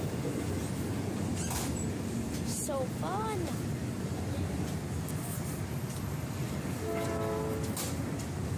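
Steady rumble of a South Shore Line electric commuter train car running along the track, heard from inside the car, with a few sharp clicks from the rails. About seven and a half seconds in, a short steady tone sounds for under a second.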